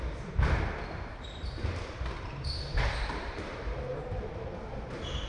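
Squash ball smacking hard against the court, echoing in the hall: one loud hit about half a second in and another about three seconds in. Short high squeaks come in between.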